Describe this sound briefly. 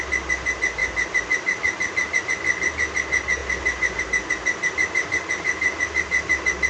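Parakeet chick begging while being hand-fed.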